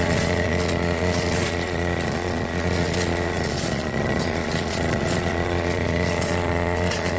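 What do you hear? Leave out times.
Firman backpack brush cutter's engine running steadily under load as its cutting head sweeps through grass and ferns, with frequent sharp clicks and ticks as it strikes stalks.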